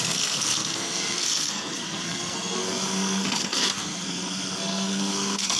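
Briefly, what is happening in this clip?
Electric juicer running, its motor humming steadily as beetroot and orange pieces are pushed down the chute and ground, with a few short sharp cracks scattered through.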